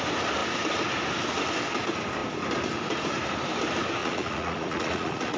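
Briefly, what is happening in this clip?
Pakistan Railways passenger coaches running past close by: a loud, steady rumble and clatter of steel wheels over the rail joints.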